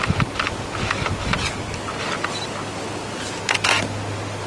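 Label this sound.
clicks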